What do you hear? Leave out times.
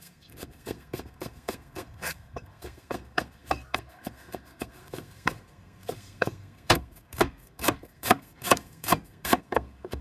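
Cleaver chopping peeled ginger into thin strips on a wooden chopping board.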